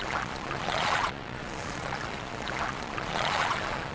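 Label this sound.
waves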